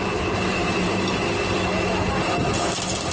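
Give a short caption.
Steel tubes knocking and clanking as they are handled and fitted together, over a steady machine hum.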